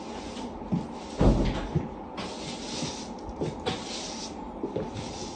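A person moving about and handling things: several knocks and dull thumps, the loudest about one and a half seconds in, with rustling in the middle.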